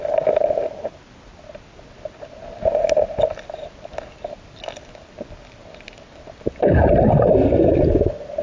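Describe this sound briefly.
Underwater gurgling and bubbling, heard through a submerged camera, with scrapes and knocks of a gloved hand and a plastic snipe tube on rock and gravel.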